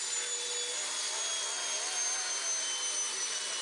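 Leaf blower forcing air down a pipe into a barrel wood stove: a steady loud rush of air with high whining tones that slowly fall in pitch, and a lower tone that wavers about a second in.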